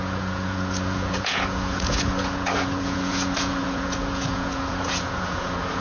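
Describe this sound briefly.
A small rotary tool runs with a steady hum while its bit grinds into acrylic with high, wavering squeals and scrapes.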